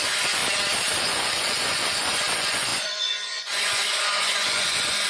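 Corded oscillating multi-tool with a 1.7 mm diamond-grit grout blade raking out old grout between ceramic floor tiles: a steady gritty grinding that lets up briefly a little past halfway, then carries on.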